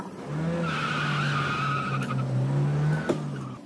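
Small motor scooter riding up and stopping. It runs with a steady low drone, with a high squeal for about two seconds as it brakes, and its sound dies away just before the end.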